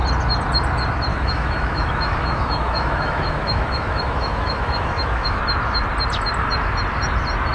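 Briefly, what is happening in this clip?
Boeing 737-800 airliner with CFM56-7B turbofans landing.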